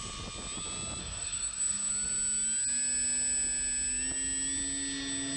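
Electric motor and propeller of a Tower Hobbies ASW 28 RC glider whining at full power, the pitch stepping up in stages as the throttle is advanced for a hand launch. Wind rumbles on the microphone underneath.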